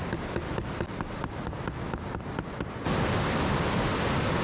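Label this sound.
knife chopping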